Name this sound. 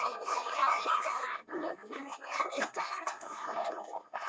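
children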